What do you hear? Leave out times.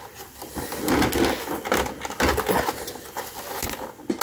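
Plastic back cover of a Lenovo ThinkCentre M820z all-in-one computer clicking and snapping as it is unlatched and pried open by hand, a series of sharp irregular clicks.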